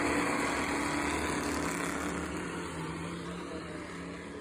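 Dirt-track stock car engine running at speed as the car passes, its sound fading steadily as it moves away.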